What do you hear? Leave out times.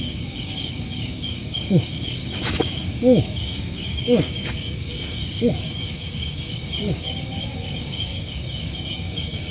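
Crickets chirping steadily in rapid, even pulses.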